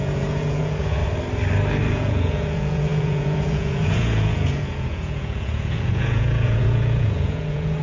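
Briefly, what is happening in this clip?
Small mini pickup truck's engine running at low speed close by, its note rising and falling a couple of times as it creeps along.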